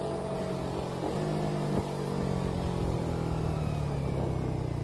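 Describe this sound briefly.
Suzuki Raider R150's single-cylinder engine running at a steady road speed, with wind rushing over the microphone.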